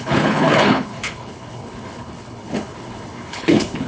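Scraping and light clicks of a parting board being worked loose by hand from a fiberglass canopy mold, with a sharp knock near the end.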